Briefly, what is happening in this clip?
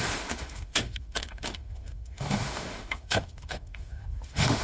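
Hand digging in stony ground with a pick and shovel: a gritty scrape of earth and stones.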